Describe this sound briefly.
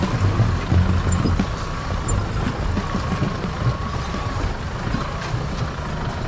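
Off-road vehicle running along a rough trail: a steady low engine rumble with a faint wavering whine.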